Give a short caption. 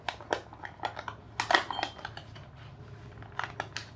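A sheet of printed paper being folded and creased by hand into an origami paper boat.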